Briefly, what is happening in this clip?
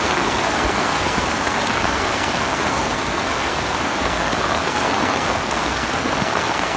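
Heavy tropical rain pouring steadily onto a paved street, a constant dense hiss of rain.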